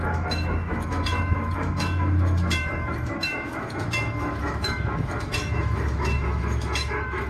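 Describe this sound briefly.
Recording of a steam logging locomotive drawing disconnect log cars, played back through a coin-operated sound box's speaker.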